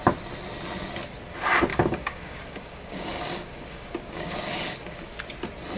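Handling noises from a cordless drill used as a hand-turned coil-winding jig: clicks and knocks, a short scraping rustle about one and a half seconds in, then a soft rasping rub as the chuck with the coil form is turned by hand.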